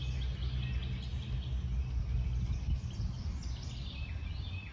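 Outdoor ambience: birds chirping and singing in short repeated notes over a steady low rumble.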